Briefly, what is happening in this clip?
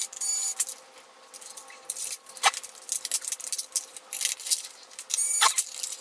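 Timelapse sound of a laptop being taken apart by hand: quick clicks and clatter of plastic and metal parts and screws, with clusters of high-pitched chirping squeaks.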